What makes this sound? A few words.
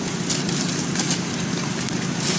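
leaves rustling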